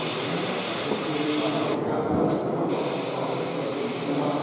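Airbrush spraying paint: a steady hiss of air and paint from the nozzle that cuts out twice, briefly, about two seconds in, as the trigger is let go and pressed again.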